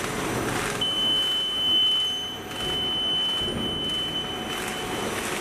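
Side-sealing bag making machine running, giving a steady dense mechanical noise. A steady high-pitched tone starts about a second in and stops about four seconds later.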